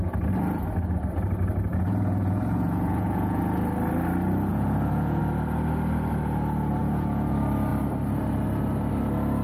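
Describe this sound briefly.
CF Moto 850 quad's engine running while being ridden, its pitch rising and falling with the throttle.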